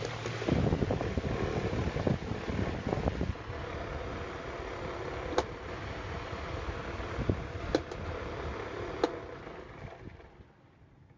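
Three-blade desk fan running, its airflow buffeting the microphone, with a few sharp ticks. The sound drops suddenly to a faint hum near the end.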